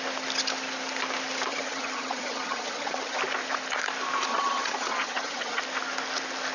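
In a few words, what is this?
goat eating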